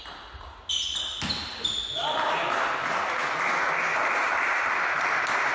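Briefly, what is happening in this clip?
Table tennis rally.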